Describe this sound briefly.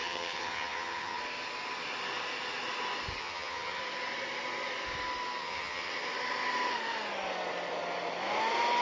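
Handheld hair dryer blowing steadily, a rush of air over a motor whine.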